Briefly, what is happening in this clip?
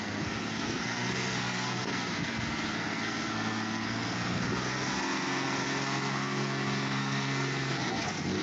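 Heavy-duty pickup truck's engine working hard as it pulls a gooseneck trailer loaded with round hay bales, the engine pitch rising and dropping back several times.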